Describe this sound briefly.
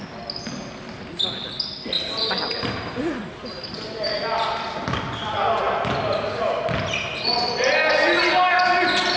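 Indoor basketball game in a large sports hall: the ball bouncing on the wooden court and players' voices calling out, echoing.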